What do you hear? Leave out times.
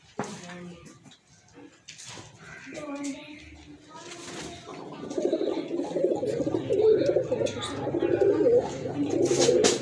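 Domestic pigeons cooing over and over in a loft, low throaty pulsing calls that run on nearly without pause.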